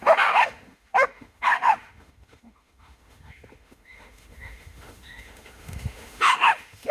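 Dogs barking while they play: a few short barks about half a second in, and another cluster near the end.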